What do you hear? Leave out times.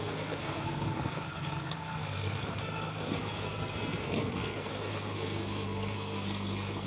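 Heavy diesel engine of construction machinery running steadily, its pitch shifting up and down a few times.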